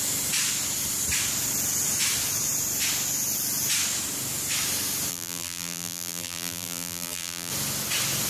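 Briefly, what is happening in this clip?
Spray gun spraying Permaseal elastomeric roof coating: a steady, loud hiss with faint regular pulses, running without a break.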